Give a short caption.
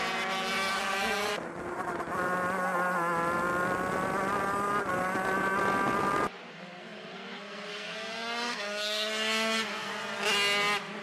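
Shifter kart two-stroke engines racing at high revs. Their notes climb in pitch again and again and drop back as the gears are shifted.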